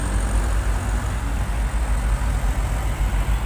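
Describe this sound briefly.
Diesel trucks and cars driving slowly past one after another, a continuous low engine rumble with tyre noise.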